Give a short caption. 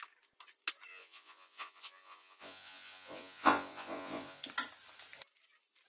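Knife slicing a red onion thinly on a wooden chopping board.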